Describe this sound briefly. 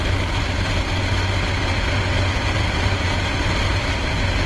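Single-engine Piper Cherokee's piston engine and propeller running steadily in flight, a constant drone with a strong low hum and no change in power.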